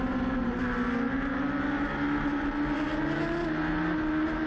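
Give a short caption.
Racing motorcycle engine heard from onboard at race pace, over low wind rush.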